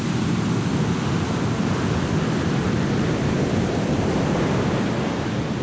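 Big-wave ocean surf breaking and washing, a steady rushing noise with some wind.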